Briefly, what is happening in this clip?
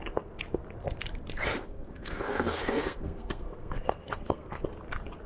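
Close-miked eating of saucy glazed pork: steady wet chewing and smacking clicks, with about five louder bites spread through.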